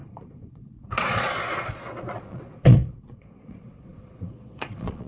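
Hands handling small accessories close to the microphone: a rustle about half a second in, a sharp thump near the middle that is the loudest sound, and a few light clicks near the end.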